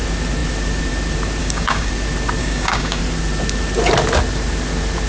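Clicks on a laptop used to scroll and run a notebook: two sharp single clicks about a second apart, then a quick cluster of softer clicks near the end.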